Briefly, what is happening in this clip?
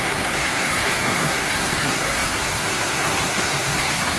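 Steady sound of a mountain stream running over small stepped concrete weirs and low cascades.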